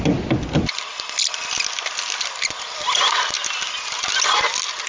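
Irregular small clicks, scrapes and short hissy rustles as a plastic quick-release fuel line connector is worked loose by hand.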